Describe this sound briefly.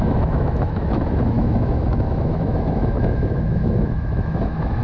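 Noosa Cat catamaran's twin outboard motors running at speed, with the rush of the wake and wind buffeting the microphone.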